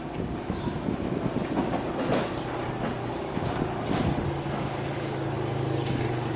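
A steady mechanical hum that gets stronger about four seconds in, with irregular clatter throughout and a couple of sharp knocks.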